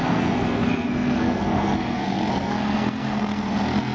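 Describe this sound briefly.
Several street stock race car engines running together, a loud continuous drone whose pitch rises and falls slightly as the cars circle the track.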